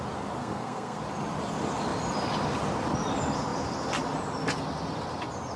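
Outdoor street ambience: a steady rumble of traffic, with a few sharp clicks in the second half.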